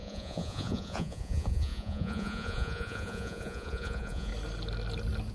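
Gasoline trickling slowly from a plastic gas can's spout into the carburetor of a 1969 Ford C700's 330 V8, priming it for a cold start, with a few light taps about a second in.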